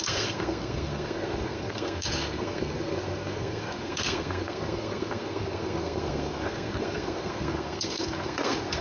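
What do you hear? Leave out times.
Water boiling in a stainless steel pot of spaghetti, a steady bubbling hiss. Sharp metallic clinks come from a utensil knocking against the pot as the pasta is stirred and lifted, some single and some in quick clusters.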